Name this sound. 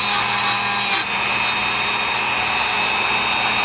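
router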